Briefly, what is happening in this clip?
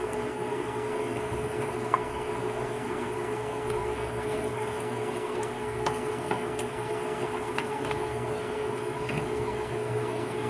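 Breaded banana peel strips deep-frying in olive oil: a steady sizzle of bubbling oil with a few scattered sharp pops. A steady hum runs underneath.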